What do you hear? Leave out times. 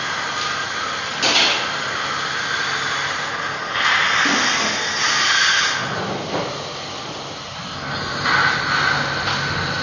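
Dental suction hose hissing steadily at the patient's mouth.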